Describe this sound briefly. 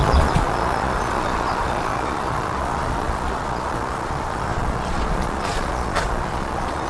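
Outdoor ambience.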